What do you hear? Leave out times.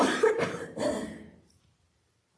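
A man coughing close to a microphone.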